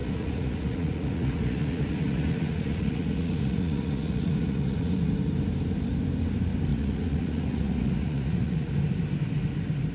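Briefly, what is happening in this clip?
Car moving slowly in traffic on a wet road, heard from inside the cabin: a steady low engine and road rumble with an even hiss of tyres on the wet surface.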